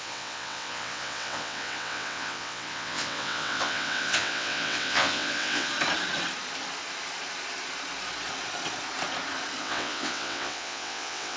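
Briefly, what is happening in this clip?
Samsung Navibot SR8895 robot vacuum running on its default (non-turbo) setting across a tiled floor: a steady whirr of its fan and brushes, with scattered sharp knocks.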